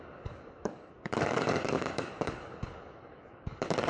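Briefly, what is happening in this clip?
Daylight aerial fireworks display.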